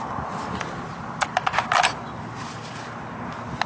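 Steel .223 AK magazine clicking against the Zastava M90's magazine well as it is worked into place: a quick run of five sharp clicks a little before halfway, then one small click near the end. The tight magazine is not yet latching.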